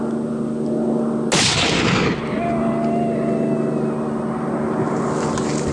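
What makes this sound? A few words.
rifle shot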